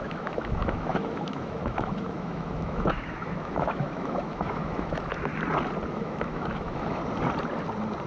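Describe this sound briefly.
Fast, high floodwater rushing and slapping around an inflatable Intex kayak, with irregular sharp taps and splashes against the hull and the bow-mounted camera.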